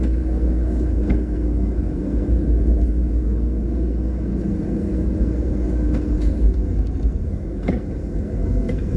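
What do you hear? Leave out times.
Car driving along a paved road, heard from inside the cabin: a steady low rumble of engine and tyres, with the engine note drifting gently up and down.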